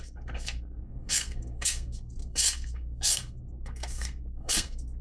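Small Kizer folding knife making a series of short, crisp slicing cuts through paper, about ten strokes roughly two-thirds of a second apart. The edge cuts but is a little short of razor sharp, which the reviewer thinks a little stropping would fix.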